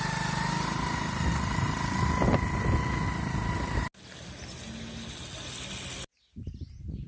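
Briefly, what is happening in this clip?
Small motorbike engine running steadily at cruising speed under two riders, with a low rumble over the microphone.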